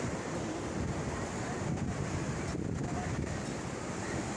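Sea waves washing over shoreline rocks, a steady rushing noise, with wind buffeting the phone's microphone.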